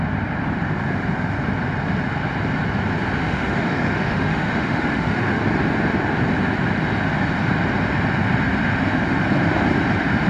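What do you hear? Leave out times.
John Deere S690 combine harvesting and unloading corn while the John Deere 9410R tractor runs alongside with the grain cart.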